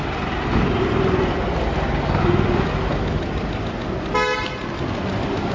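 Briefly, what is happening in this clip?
Steady street traffic noise.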